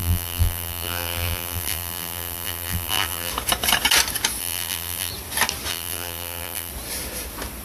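Handling noise of a plastic caulk cartridge turned in the hand close to the microphone: light rubbing and scattered clicks, with low thumps at the start and one sharp click about halfway through.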